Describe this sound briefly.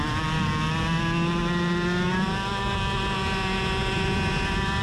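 IAME KA100 100cc single-cylinder two-stroke kart engine at full throttle, its pitch climbing steadily for long stretches as the kart gains speed.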